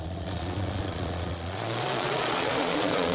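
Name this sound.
drag car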